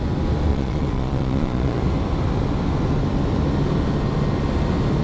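Bajaj Pulsar NS200's single-cylinder engine running steadily near the top of its revs in sixth gear, the bike still gaining speed at around 120–130 km/h, with a heavy rush of wind over it.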